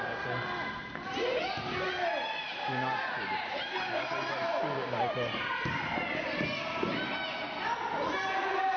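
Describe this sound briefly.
Youth basketball game in a gym: a basketball bouncing on the hardwood floor under a steady din of players' and spectators' voices and shouts that echo around the hall.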